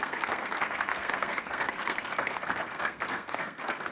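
A roomful of people applauding: dense, steady clapping from many hands at once.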